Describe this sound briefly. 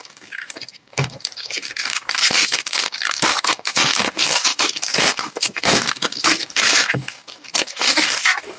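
Foil wrappers of baseball card packs being torn open and crinkled in hand, a dense crackling that comes in runs with brief pauses.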